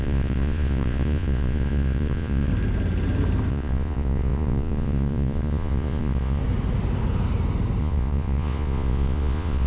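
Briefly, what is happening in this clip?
Motorcycle engine running while riding, heard from the saddle, with its note rising and falling several times as the rider works the throttle and gears, over steady road noise.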